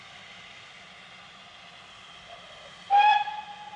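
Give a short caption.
GWR Hall class 4-6-0 locomotive 6990 'Witherslack Hall' hissing steam at a standstill.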